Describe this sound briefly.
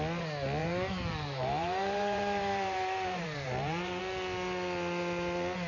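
Two-stroke chainsaw running at high revs while cutting into a log, its engine pitch dipping again and again as the chain bites into the wood and climbing back between cuts.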